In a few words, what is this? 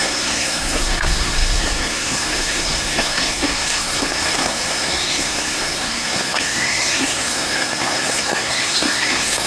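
breathing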